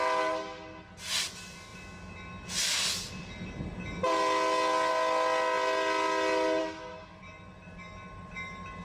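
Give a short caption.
Passenger train rumbling past steadily, with faint steady high ringing tones above the rumble.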